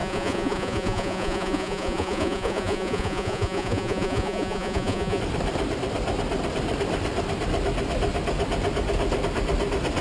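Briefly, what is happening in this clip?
Miniature riding-railroad trains running on the track, with a steady engine and wheel noise throughout.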